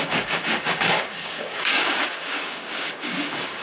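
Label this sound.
fabric rubbing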